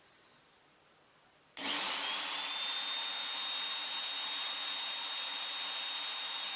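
Biax electric hand scraper switched on about one and a half seconds in: its motor whines up quickly to a steady high pitch and runs. Near the end it is switched off and the whine falls in pitch as it runs down. This is a test run after the stroke length was reset.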